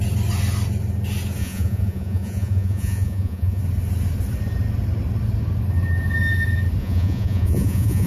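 Steady low vehicle rumble, with a brief high squeal tone about six seconds in and the rumble growing rougher near the end.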